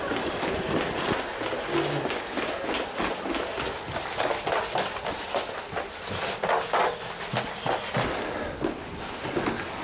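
Footsteps walking through a house and up stairs, with rustling from a hand-held camera: an uneven run of short knocks and scuffs, loudest about six and a half seconds in.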